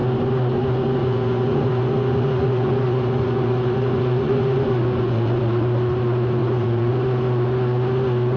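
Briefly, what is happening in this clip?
An unlimited hydroplane's turbine engine running steadily under power, heard from onboard. It is a continuous drone with a strong low hum and a higher whine above it, and the level holds even throughout.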